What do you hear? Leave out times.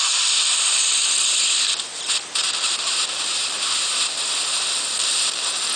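Butane hissing from a Clipper refill can's nozzle into the fill valve of a Z-Plus lighter insert as the insert is filled.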